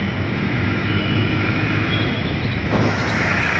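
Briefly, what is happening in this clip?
Outdoor city ambience: a steady hum of distant traffic with a few faint short high chirps.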